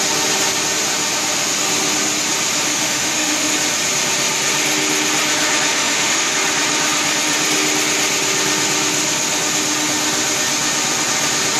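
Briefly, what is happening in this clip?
Halm Jet envelope offset printing press running: a loud, steady mechanical whirr and hiss, with a faint hum that comes and goes.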